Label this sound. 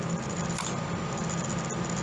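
computer mouse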